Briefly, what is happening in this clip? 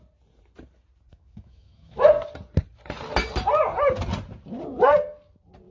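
A dog barking.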